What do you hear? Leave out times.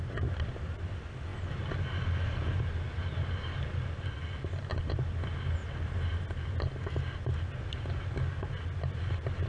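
Wind rushing over an action camera's microphone during a paraglider flight: a steady low rumble with scattered sharp clicks and taps.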